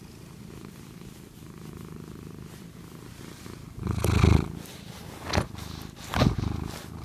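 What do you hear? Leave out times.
Domestic cat purring in a faint, steady low rumble.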